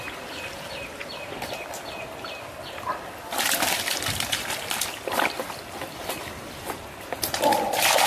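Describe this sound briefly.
Hands splashing and squelching in shallow muddy water while groping for fish.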